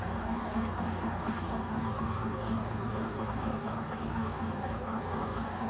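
Acraturn metal lathe running at low spindle speed with its chuck turning: a steady motor and drive hum.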